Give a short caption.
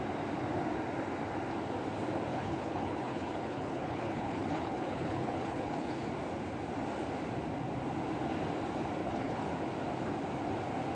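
Steady rumble and rattle of a New York City Subway L train car running at speed, heard from inside the car.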